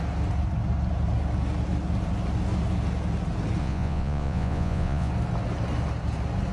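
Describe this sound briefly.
Motorboat engine running steadily under way, with water rushing along the hull.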